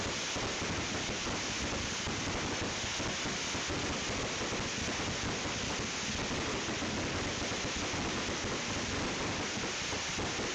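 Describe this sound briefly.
Aerial fireworks going off in a dense, continuous barrage: rapid bangs and crackling run together into one loud, unbroken noise with no pauses.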